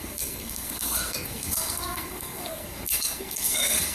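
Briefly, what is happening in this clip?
Close-up eating sounds: chewing and wet squishing as fingers mix and scoop panta bhaat, rice soaked in water.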